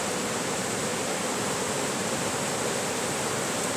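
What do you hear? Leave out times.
White-water rapids on a wide river, the water rushing steadily over rocks.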